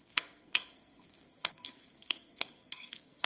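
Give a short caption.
A metal spoon clinking against a ceramic bowl while stirring a ground-pork filling.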